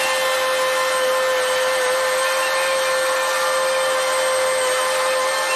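Travelift mobile boat hoist running as it drives along with a catamaran slung beneath it, making a steady, unbroken high whine over the hum of its machinery.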